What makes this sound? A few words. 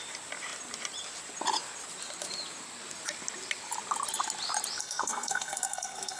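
camp stove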